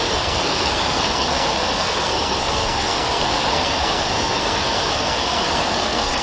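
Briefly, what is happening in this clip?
Waterfall rushing steadily, an even wash of falling-water noise.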